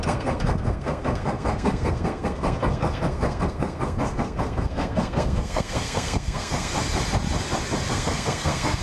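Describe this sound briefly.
Frisco 1630, a 2-8-2 Mikado steam locomotive, working hard with a rapid, steady exhaust beat as it hauls a heavy 2900-ton train of 135 empty cars, with wheels clicking on the rail joints.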